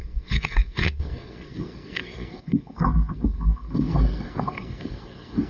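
Water splashing and irregular knocks against a kayak hull as a small shark is held alongside on the leader, with low gusts of wind rumbling on the microphone.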